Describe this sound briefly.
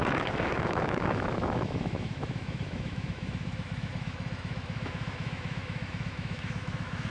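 Wind rushing and buffeting on the microphone of a moving vehicle, with a steady low engine rumble underneath.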